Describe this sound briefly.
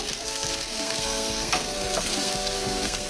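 Diced peppers and onions sizzling in hot oil in a non-stick wok, stirred with a wooden spatula that scrapes and now and then knocks against the pan.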